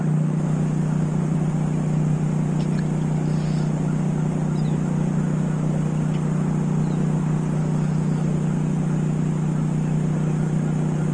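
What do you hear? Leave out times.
A steady low hum, like a small motor running, unchanged throughout.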